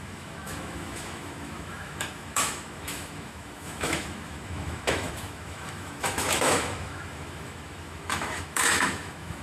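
Objects being handled and set down: a string of sharp clicks and knocks at irregular times, the loudest about two-thirds of the way through.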